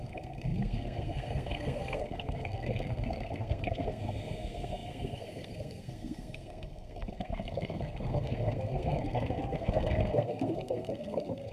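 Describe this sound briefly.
Muffled underwater noise of water rushing and bubbling around scuba divers, heard from inside an underwater camera housing and swelling and fading in slow waves.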